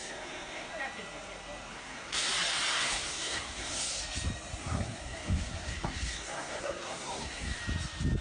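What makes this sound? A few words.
wind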